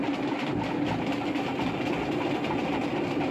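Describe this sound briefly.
Loud, steady hubbub of a packed festival crowd, with low thumps repeating through it.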